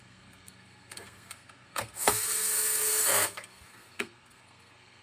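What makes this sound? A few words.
electric screwdriver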